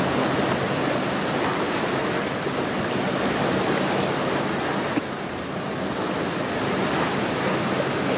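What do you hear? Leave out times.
Choppy, fast-flowing river water churning and washing along a rocky shore, with wind buffeting the microphone. A faint low steady hum sits underneath.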